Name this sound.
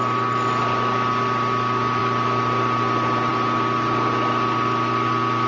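milling machine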